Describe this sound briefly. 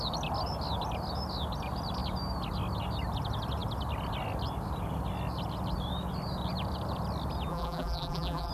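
Many small birds chirping at once in a dense, continuous chorus over a steady low hum.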